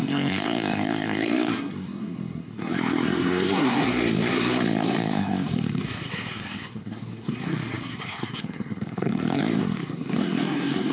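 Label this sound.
dirt bike engine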